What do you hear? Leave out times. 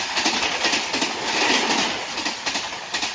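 WAP-7 electric locomotive sounding its horn as it passes at speed.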